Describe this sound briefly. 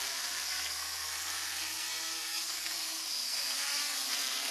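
MikroKopter MK02 quadrocopter's four electric motors and propellers whining as it hovers, the pitch wavering up and down as the motor speeds are constantly adjusted.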